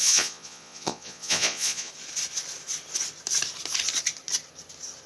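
Pokémon booster pack foil wrapper crinkling as it is torn open, with the loudest crackle about half a second in, followed by a run of soft slides and flicks as the trading cards are moved through the hands.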